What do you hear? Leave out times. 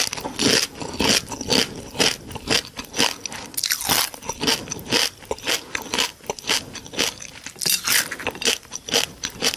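Close-up crunching and chewing of whole crispy fried rice-field crabs.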